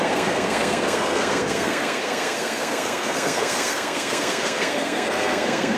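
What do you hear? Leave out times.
Freight train of covered hoppers and tank cars rolling past close by: steel wheels on rail making a loud, steady rolling noise.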